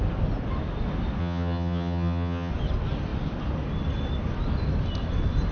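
Open-air city-square ambience: a steady low rumble of distant traffic and wind, with faint scattered high chirps.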